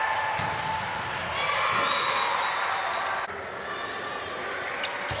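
Volleyball play on a hardwood court in a large gym: players' voices calling and chattering, with a few sharp knocks of the ball being struck or hitting the floor. The sound changes abruptly about two-thirds of the way through, at an edit.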